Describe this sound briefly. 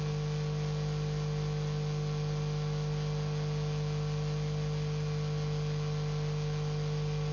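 A steady hum made of a few constant tones, the low one loudest, with a fainter higher tone and a faint high whine above it. It does not change at all and has no other sound over it.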